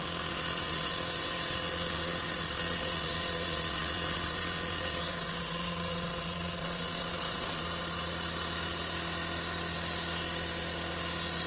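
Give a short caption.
Two-stroke cut-off saw running at high speed, its blade grinding steadily through steel rebar.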